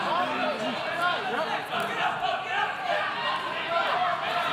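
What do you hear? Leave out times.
Indistinct chatter of a crowd, with many voices talking over one another throughout, in a large indoor hall.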